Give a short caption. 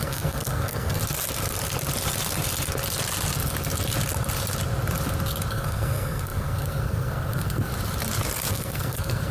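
Rustling, crinkling and scattered sharp clicks of hands handling the camera, over a steady low hum with a faint steady whine.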